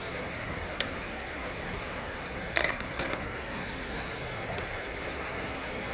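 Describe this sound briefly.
Steady hiss of creek water and light rain.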